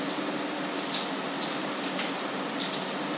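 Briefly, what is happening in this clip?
Food frying in pans on an electric stove: steady sizzling with scattered spits and crackles, over a low steady hum.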